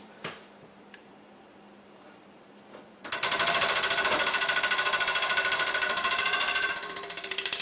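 Spring-wound mechanical alarm bell held under water in a sink, its striker hammering the gong very rapidly in a continuous ring that starts about three seconds in and eases slightly near the end. A few small clicks and splashes come before it.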